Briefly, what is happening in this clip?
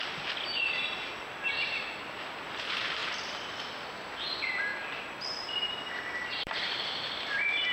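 Several songbirds singing, many short chirping notes one after another over a steady background hiss.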